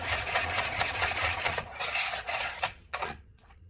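Wire whisk beating hot milk and strawberry gelatin in a plastic bowl, a fast run of scraping clicks as the wires strike the bowl while the gelatin powder is stirred until it dissolves. The whisking stops about three seconds in, followed by a few single clicks.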